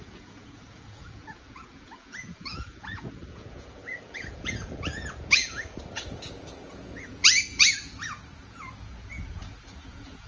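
Maltese puppy giving a string of short, high-pitched yips and whines, the loudest ones about five and a half and seven and a half seconds in.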